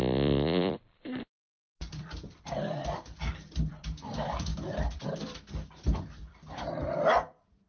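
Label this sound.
dog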